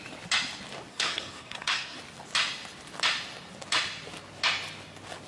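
Sheep grazing close by, tearing off mouthfuls of grass in a steady rhythm: eight crisp rips, about one every two-thirds of a second.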